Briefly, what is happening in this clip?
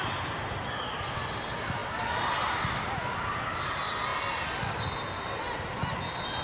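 Steady din of a large indoor volleyball hall: many overlapping voices from players and spectators, with a few short sneaker squeaks on the sport court and the thuds of a volleyball being played during a rally.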